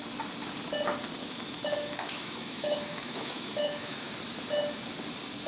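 Patient monitor's pulse tone beeping steadily about once a second, a short mid-pitched beep with each heartbeat, over a steady hiss and faint hum. One sharp click comes a little past one and a half seconds in.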